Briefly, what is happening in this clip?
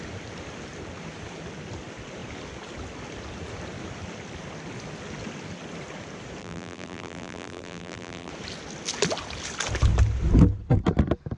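Shallow river water rushing steadily over a rocky riffle.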